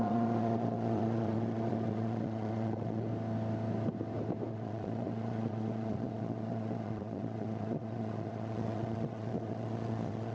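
Stingray 185LS motorboat's engine running steadily at towing speed, with wind on the microphone.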